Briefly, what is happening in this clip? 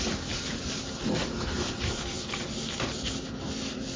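A wet wipe rubbing back and forth across the glass screen of a Nook HD+ tablet, in uneven strokes.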